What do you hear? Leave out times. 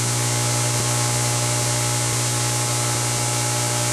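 Steady electrical hum with hiss on the audio feed, and no other sound.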